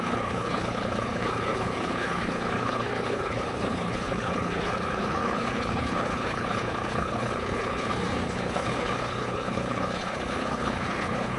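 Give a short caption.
ATV engine running at a steady cruise, its level and pitch holding even throughout.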